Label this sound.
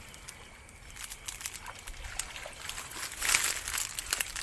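wading splash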